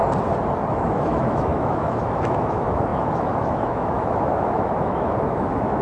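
Steady outdoor background noise, an even hiss, with a few faint light ticks scattered through it.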